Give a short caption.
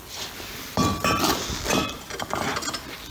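Metal clanks and clinks as a small red-hot crucible is set down on a steel plate and handled.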